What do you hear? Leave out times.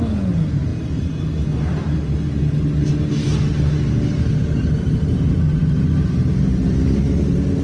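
A procession of motorcycles riding past one after another at low speed, their engines running in a continuous rumble. Several pass close by, each with its engine note dropping in pitch as it goes past.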